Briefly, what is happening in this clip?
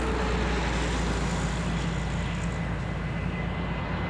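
Airbus A320 jet engines on final approach: a steady roar with whining tones that slide slowly down in pitch as the airliner passes.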